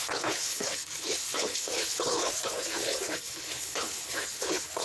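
A metal spoon scrapes and stirs chopped aromatics and chili frying in oil in a black wok. The frying oil sizzles steadily, with irregular scraping strokes about two or three times a second.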